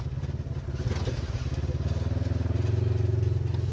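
Side-by-side UTV engine running, heard from inside the open cab while driving on a dirt trail. Its pitch and level rise a little over the second half. There are a few short rattles about a second in.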